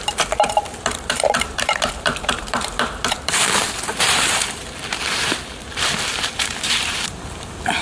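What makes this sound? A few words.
knife scraping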